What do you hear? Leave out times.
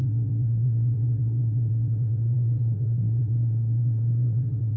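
A loud, steady low hum.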